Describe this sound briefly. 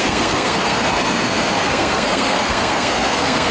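Water rushing down the rocky cascade of the Urach waterfall: a steady, even rush with no pauses.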